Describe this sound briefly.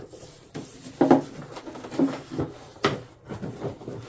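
Foam and plastic model-airplane parts being handled and shifted on a workbench. A string of knocks and rubbing sounds.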